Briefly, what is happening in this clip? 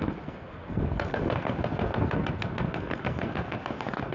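AH-1Z Viper attack helicopter flying, its rotor beating in a fast, even pulse, amid outdoor gunfire.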